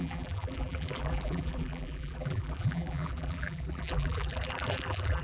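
Low steady hum of the boat's idling engine, with wind on the microphone. From about four seconds in comes splashing, loudest near the end, as a hooked summer flounder thrashes at the surface beside the landing net.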